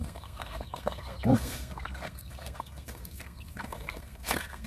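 Several dogs eating together from one bowl, making scattered chewing and lapping clicks, with a chicken clucking nearby. A short low call about one and a half seconds in is the loudest sound.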